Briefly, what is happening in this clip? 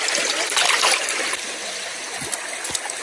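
Steady rush of a flowing stream.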